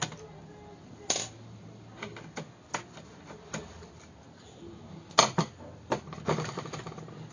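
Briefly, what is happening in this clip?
Scattered small clicks and light knocks of a screwdriver unfastening screws and of a circuit board being handled in an open LCD TV's metal chassis.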